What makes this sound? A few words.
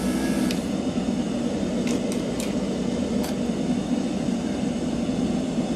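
machine hum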